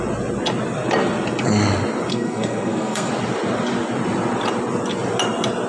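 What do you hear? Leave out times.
Steel gear being worked by hand onto its shaft in an open 2020 Toyota RAV4 CVT transmission case. Metal parts click and knock at irregular intervals.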